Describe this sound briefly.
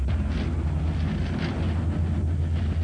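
Sport-fishing boat's engines running hard with a steady low rumble, mixed with rushing, surging water and wind buffeting the microphone, as the boat backs down on a hooked fish.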